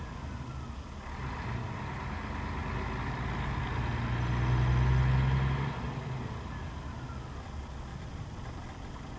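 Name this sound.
bus engine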